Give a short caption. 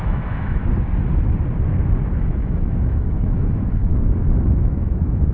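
Four Allison T56 turboprop engines of a C-130H running.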